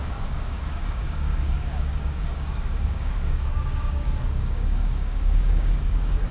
新吉里竹圍子社區, Huwei Township - in the Park
Firecrackers and fireworks, Matsu Pilgrimage Procession